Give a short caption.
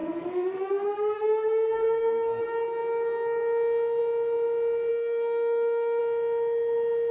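MSL-6 siren sounding a fire-brigade call-out alarm.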